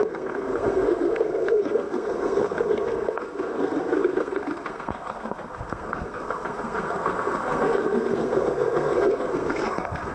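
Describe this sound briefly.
Steady rushing water noise heard underwater, with a faint steady hum and scattered faint clicks.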